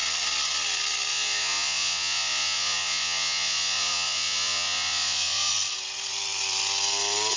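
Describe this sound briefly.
Stihl two-stroke chainsaw at full throttle cutting through a felled log.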